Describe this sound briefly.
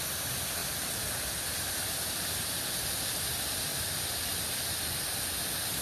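Park fountain's water jets splashing into the basin: a steady, even rushing noise that stays at one level throughout.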